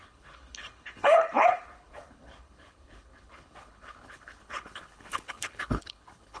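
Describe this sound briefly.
English Springer Spaniel panting in quick breaths.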